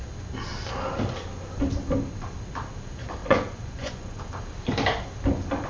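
Irregular light clicks and knocks from handling watercolour brushes at the water pot and brush tray, after a brief rustle about a second in; the sharpest knock falls about halfway through.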